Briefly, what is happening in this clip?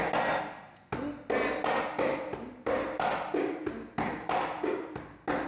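Conga (tumbadora) played with bare hands.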